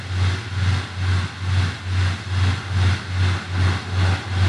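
Low background hum that swells and fades about twice a second, over a faint steady hiss.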